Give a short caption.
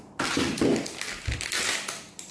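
Foil packet crinkling and tearing as it is pulled open by hand: a long run of dense crackles.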